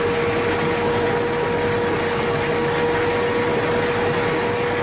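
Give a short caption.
Tractor-drawn pumpkin harvester running steadily as pumpkins are fed through it: a dense mechanical noise with a constant high-pitched whine.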